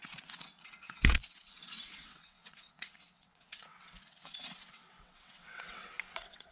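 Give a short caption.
Climbing hardware, carabiners and quickdraws on a harness, clinking and jangling as a climber moves up rock.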